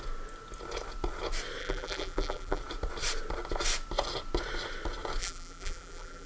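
A pen writing on black paper: irregular short scratches and taps of the tip as letters are formed.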